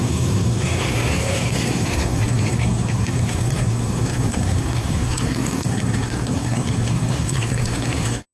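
A stream of urine pattering steadily onto a cloth flag lying on grass, with a few sharp ticks of drops. It cuts off abruptly near the end.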